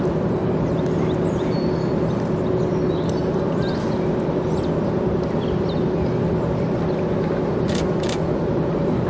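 Steady low drone with a held hum from the machinery of the steam freighter Wilfred Sykes and the tug working beside it. Small bird chirps come over it here and there, and two sharp clicks sound about seven and a half seconds in.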